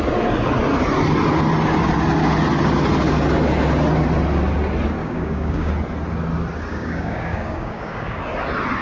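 A road vehicle passes close by. Its engine and tyre noise swell to a peak about a second in, hold for a few seconds, then fade away.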